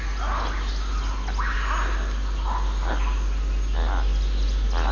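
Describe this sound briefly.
Forest animal calls: short chirps and squeaks repeated at irregular intervals, over a faint steady high-pitched tone.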